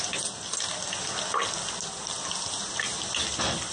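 Curry leaves and mustard seeds sizzling in hot ghee and oil: a steady hiss with scattered sharp crackling pops, a few of them louder, as fresh curry leaves hit the hot tempering.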